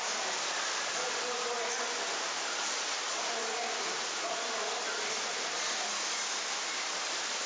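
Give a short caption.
FlowRider sheet-wave machine running: a steady, loud rush of water jetting up and over the ride surface. People's voices come and go underneath.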